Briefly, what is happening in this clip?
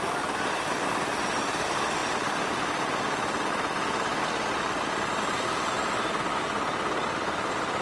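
Engines of several wooden fishing boats running steadily with a rapid knocking chug as the boats motor in under way.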